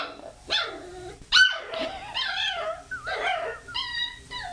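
Puppy barking at a toilet plunger in a run of about seven high, squeaky yips, a few of them drawn out into a wavering whine: the fearful barking of a puppy that is afraid of plungers.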